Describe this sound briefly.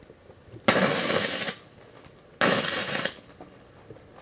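Stick-welding arc powered by three 12-volt deep-cycle batteries in series (36 volts) through jumper cables, burning a 7014 rod.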